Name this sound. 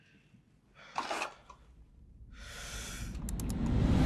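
sound effect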